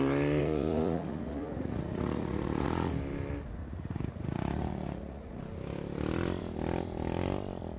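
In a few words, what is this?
motorcycle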